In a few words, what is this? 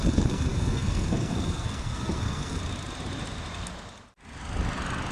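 wind noise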